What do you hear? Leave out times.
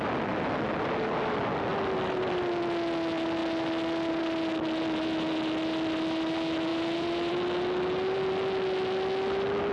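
2007 Honda CBR600RR inline-four engine at racing revs, heard onboard.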